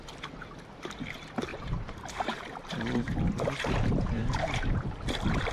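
Water lapping and splashing against a kayak hull, with wind buffeting the microphone and growing stronger about halfway through.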